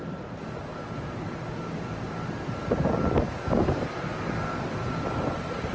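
Electrically powered Marion 8200 dragline excavator running: a steady low machinery drone with a thin high whine held on one pitch, and a couple of louder bursts about halfway through.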